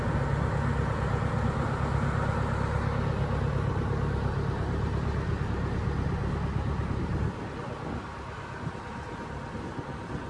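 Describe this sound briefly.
Engine of a small tour boat running steadily under way, a constant drone with water rushing along the hull.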